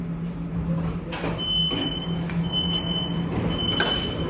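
A tram's sliding-door warning beeper sounds three long, high beeps of about a second each as the doors operate for boarding. A steady low hum runs underneath, with a knock near the end.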